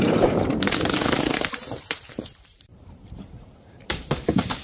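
Glass bottles rolling and clattering down a wooden ramp and breaking, a dense rumbling crash for about the first two seconds. A few sharp cracks follow near the end.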